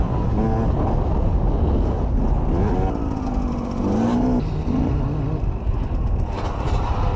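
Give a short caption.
Two-stroke KTM EXC enduro bike engine revving up and down while being ridden on a dirt track.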